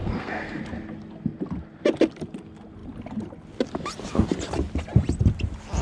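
Water slapping and lapping against the hull of a drifting jet ski, with scattered sharp knocks and clicks.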